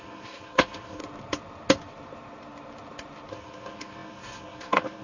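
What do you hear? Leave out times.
Rubik's cube being worked on for lubrication.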